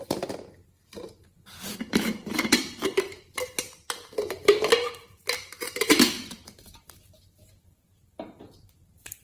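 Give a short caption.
Hard plastic scraping and clicking as a small plastic tool scrapes and taps the contents out of a plastic container into a glass bowl of slime.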